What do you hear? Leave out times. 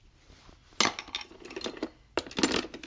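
Metal hand tools clattering and clinking as they are handled and dropped into plastic storage bins, in three quick bursts.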